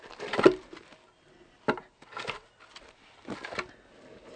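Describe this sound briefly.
Wooden planks knocking against each other as they are handled and set in place.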